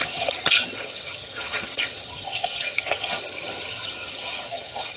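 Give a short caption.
Close-miked chewing and biting of rice and fried chicken eaten by hand, with sharp crisp bites and mouth clicks scattered through.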